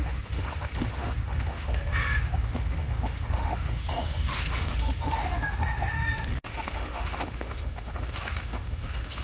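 Free-range country chickens clucking and calling, with a few short calls standing out about two seconds in and again around four to six seconds in, over a steady low rumble.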